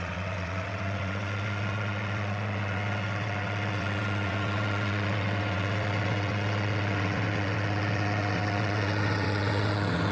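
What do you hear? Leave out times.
CBT 2600 tractor's turbocharged Mercedes-Benz 352 six-cylinder diesel running steadily under planting load, growing louder as the tractor approaches.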